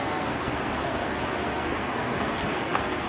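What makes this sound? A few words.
ambience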